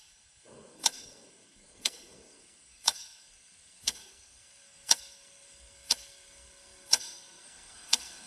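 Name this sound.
clock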